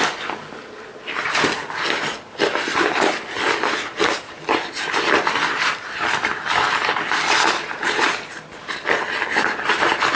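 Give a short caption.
Rustling and crinkling of a waterproof rain jacket's fabric as it is handled, folded open and turned over, in many short uneven spurts.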